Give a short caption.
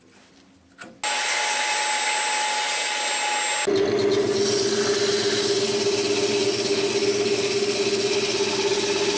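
Wood lathe spinning a silverberry goblet blank while a hand-held tool rubs and scrapes inside the cup, with a steady hum from the spinning lathe.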